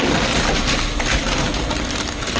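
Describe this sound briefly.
Clear plastic packaging bag crinkling and rustling as it is handled and pulled off, with a few sharp crackles.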